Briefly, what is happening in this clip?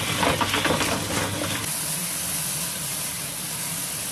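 Drum-type chicken plucker spinning, with water from a hose spray nozzle splashing into the drum.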